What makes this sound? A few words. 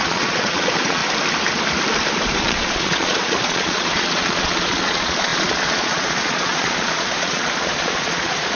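stream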